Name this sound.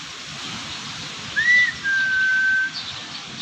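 human whistle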